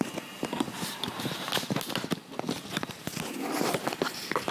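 Handling noise on the recording device as it is picked up and moved: irregular clicks, taps and rustles against its body, the loudest about one and a half and three seconds in.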